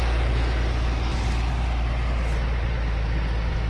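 Diesel engine of a large New Holland tractor running steadily at close range as the tractor drives off across the field, a strong low drone.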